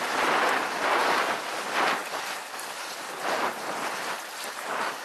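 Mongoose Tyax mountain bike's tyres rolling over a dry dirt road, with wind rushing over the action camera's microphone in waves that swell and fade about once a second, and a few sharp ticks of grit.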